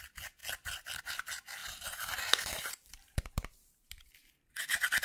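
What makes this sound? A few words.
powder scraping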